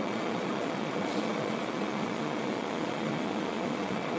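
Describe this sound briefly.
Steady, unchanging hum and hiss with a low steady tone underneath.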